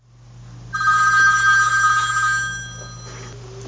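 A telephone ringing once: a steady two-tone ring starting about a second in, lasting a couple of seconds and then dying away, over a low steady hum.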